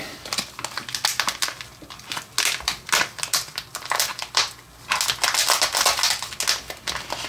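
Plastic candy pouch crinkling as it is handled and squeezed to shake out powder candy, in bursts of crackles with short lulls about one and a half and four and a half seconds in.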